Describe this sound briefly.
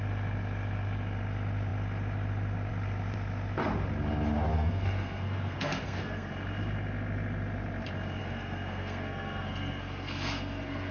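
Caterpillar 305 mini excavator's diesel engine running steadily while the arm, blade and tracks are worked, with several short bursts of hissing, clattering noise over it.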